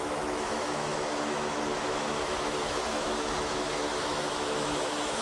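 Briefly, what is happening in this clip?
The Garrett TPE331 turboprop engines of a BAe Jetstream taxiing, a loud, steady propeller drone with engine whine that holds an even pitch.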